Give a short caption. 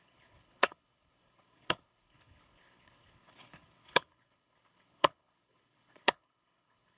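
A wooden mallet striking the top of a wooden stake, driving it into the ground.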